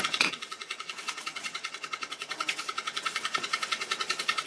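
A small machine motor running with a fast, even pulsing rattle, steady throughout, with a sharp click of handling just after the start.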